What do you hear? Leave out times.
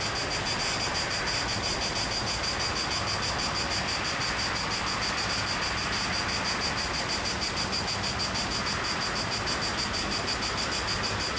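Crickets chirping in a steady, high, pulsing trill.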